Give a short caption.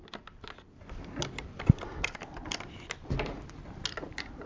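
Sharp metallic clicks and rattles of a Mossberg 590 pump shotgun being handled while inert snap-cap shells are pushed into its magazine tube.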